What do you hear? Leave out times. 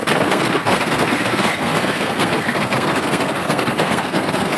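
Loud, steady rushing noise on a phone's microphone, with scattered faint crackles.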